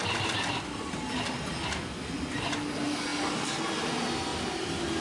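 Hightex 204-370-DP heavy-duty industrial sewing machine stitching thick decorative thread into leather sofa upholstery. Its motor hum comes and goes as the machine starts and stops.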